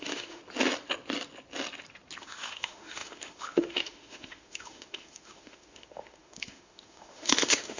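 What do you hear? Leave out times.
Close-miked eating sounds: a person chewing and crunching on lobster claw meat and shredded green papaya salad, with wet mouth sounds and irregular crisp bites.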